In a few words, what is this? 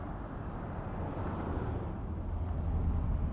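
road traffic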